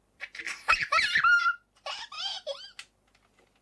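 A young child's high-pitched giggling and laughter in two bursts, the first about half a second in and the second just after two seconds, with a short sharp click near the end.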